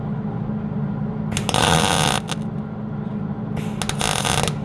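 Miller 141 MIG welder laying two short tack welds on thin new floor-pan sheet metal: two bursts of arc crackle, each just under a second, about one and a half seconds in and again near four seconds, with a few short pops around them. A steady low hum runs under them.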